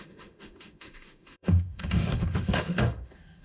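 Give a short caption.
Hands working the instrument console.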